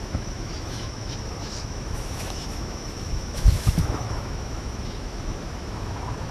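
Insects trilling steadily in one high, unbroken tone, with a dull knock or two about three and a half seconds in.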